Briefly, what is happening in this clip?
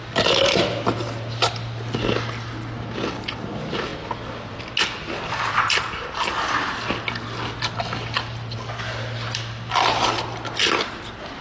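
Gorilla chewing an apple: irregular crunches and smacks.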